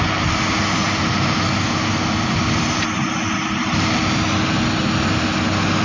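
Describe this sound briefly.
John Deere 7530 tractor running under load, pulling a Massey Ferguson 2270 large square baler as it picks up and bales straw, with a steady drone from the machinery.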